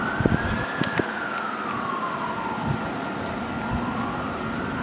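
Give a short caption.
Fire engine siren on a 2023 Rosenbauer Commander pumper, sounding a slow wail that rises, falls and rises again, growing fainter as the truck drives away.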